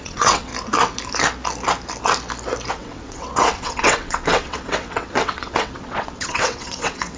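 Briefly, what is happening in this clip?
Close-miked eating sounds: wet chewing and biting into a sauce-glazed grilled chicken drumstick, with crisp crunching from bites of pickled radish cubes.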